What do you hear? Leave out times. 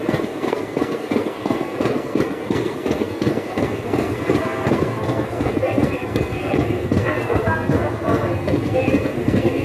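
Passenger train coach running at speed, its wheels clattering over rail joints and points with a continuous rumble, heard from the coach's open doorway.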